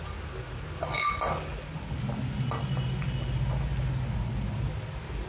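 Spatula knocking and scraping against a stainless steel pan while fried raw banana pieces are stirred and lifted out of the oil, with two ringing clinks in the first second and a half, followed by a steady low hum.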